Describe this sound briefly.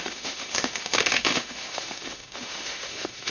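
Plastic bubble mailer and bubble wrap crinkling as they are handled and pulled open.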